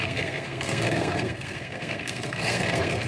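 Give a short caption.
Small electric cement mixer running.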